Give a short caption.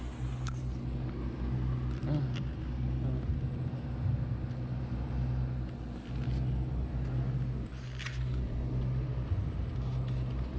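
A steady low engine hum, like a vehicle idling, with a few light clicks and scuffs.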